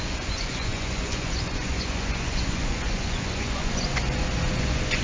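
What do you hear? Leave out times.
Wind buffeting the microphone with a steady low rumble, over which the distant model airplane's motor and propeller whine faintly, the pitch shifting as the plane manoeuvres.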